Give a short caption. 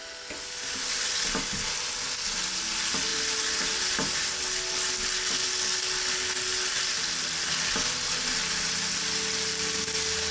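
Spaghetti with shredded cabbage and carrot sizzling as it is stir-fried in a non-stick wok, with the scrape and tap of a spatula tossing the noodles.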